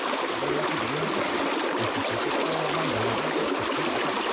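Shallow river water rushing steadily over and around a pile of logs, breaking white in a small riffle.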